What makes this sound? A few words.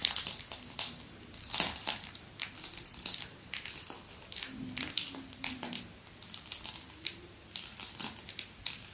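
piping bag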